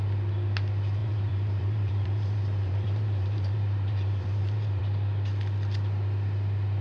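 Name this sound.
wrapper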